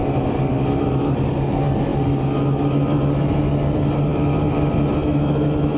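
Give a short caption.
Ski-Doo two-stroke E-TEC snowmobile engine running steadily under way on the trail.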